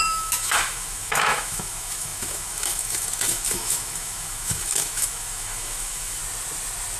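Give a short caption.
Plastic cling film crinkling and crackling as a sheet is pulled from the roll, cut off and smoothed flat by hand.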